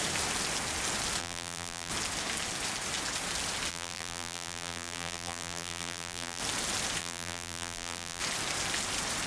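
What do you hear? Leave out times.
Steady rain throughout.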